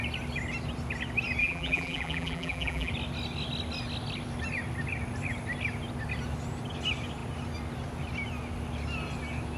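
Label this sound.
birds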